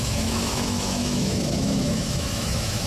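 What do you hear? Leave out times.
Hot oil sizzling steadily in a large street-stall wok where calamares are deep-frying.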